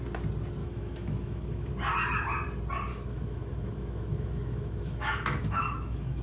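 Newborn Maltese puppy crying in short, high squeaks: one longer cry about two seconds in, then several shorter ones near the end.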